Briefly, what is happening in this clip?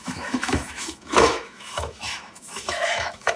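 Hands handling cardboard boxes: scattered taps, scrapes and rustling as a cardboard box is opened, a smaller box is lifted out and its lid is pulled off, with one sharper knock late on.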